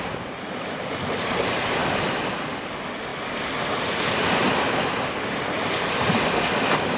Livathou, Greece - waves on beach
Not the greatest recording but it will loop seamlessly.